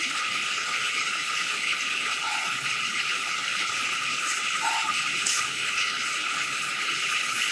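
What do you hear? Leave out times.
Steady hiss of room tone and microphone noise.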